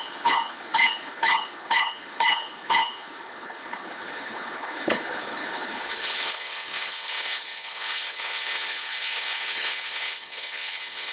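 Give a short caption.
About nine quick hammer blows on steel over an anvil, each ringing.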